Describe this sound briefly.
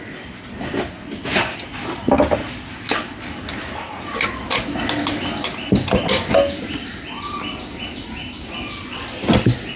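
Workshop handling sounds from a brake master cylinder repair on an auto-rickshaw: scattered sharp metallic clicks and knocks of tools and parts.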